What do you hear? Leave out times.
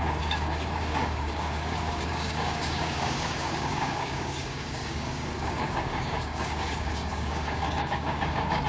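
Heavy diesel earthmoving machinery working: a big diesel engine running under load that swells and eases, over a continuous metallic clatter and rattle.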